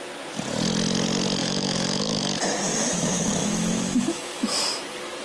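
American Staffordshire terrier snoring in deep sleep: a long, rough snore lasting about four seconds, with a wheezy hiss in its first half. It ends in two short clicks near the end.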